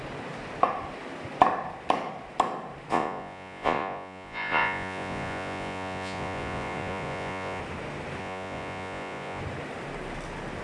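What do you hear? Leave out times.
A meat cleaver chopping through goat rib bones on a wooden block, cutting the rack into chops.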